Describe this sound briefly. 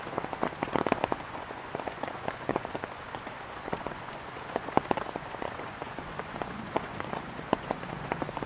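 Rainwater drops falling onto surfaces after heavy rain: a dense, irregular scatter of sharp drips over a steady hiss.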